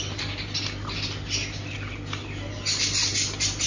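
Close-up wet chewing and lip-smacking of someone eating rice and chicken curry by hand, mixed with fingers squishing the rice on the plate. Short wet clicks run throughout, with a louder run of them about three seconds in.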